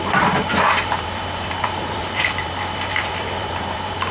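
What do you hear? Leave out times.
Scattered light clicks and knocks of small objects being handled, over a faint steady hum.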